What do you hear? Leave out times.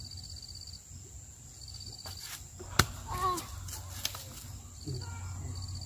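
Insects chirping in short repeated trains over a steady high buzz.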